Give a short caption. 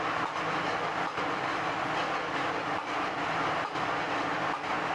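Steady roar of a commercial kitchen's gas wok burner and ventilation, with a few low hum tones running through it and faint scattered clicks of a metal ladle in the wok.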